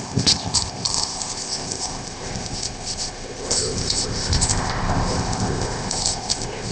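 Hands rubbing a skincare product between the palms and over the face, heard as soft rubbing with scattered sharp crackles and clicks.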